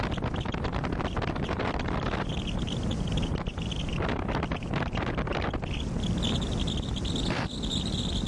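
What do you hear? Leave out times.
Wind buffeting the microphone of a camera on a Bixler RC plane in flight, with the high whine of the plane's electric motor and propeller coming and going in stretches.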